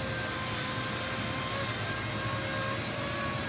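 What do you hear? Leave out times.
Robotic sanding cell running on a primed cabinet door: the robot's orbital sanding heads and the dust-extraction vacuum make a steady whine at one held pitch over an even hiss.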